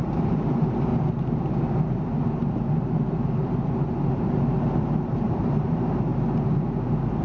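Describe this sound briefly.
Steady in-flight cabin noise of an Airbus A330-343 heard from inside the cabin: the even, low drone of its Rolls-Royce Trent 700 engines mixed with the rush of air past the fuselage.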